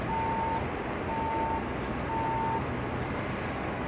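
A vehicle's reversing alarm beeping three times, about once a second, each beep a steady tone of about half a second, over a constant street-traffic hum.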